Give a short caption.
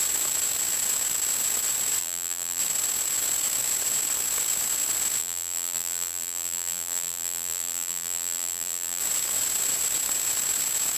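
Steady static hiss with a constant high-pitched whistle running through it, the noise of an analog FPV video link's audio channel rather than any sound from the aircraft.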